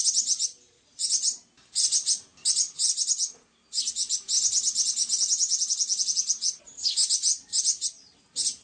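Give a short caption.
Flamboyan (golden-headed cisticola) singing.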